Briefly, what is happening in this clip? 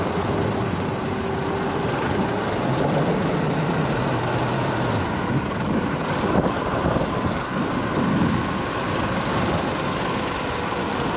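Solar FF Lite electric scooter riding in traffic: a steady rush of wind and road noise, with a motor whine that rises and falls in pitch as speed changes.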